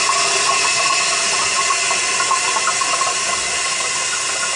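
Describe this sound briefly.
Toilet tank refilling through its fill valve after the water supply has been turned back on.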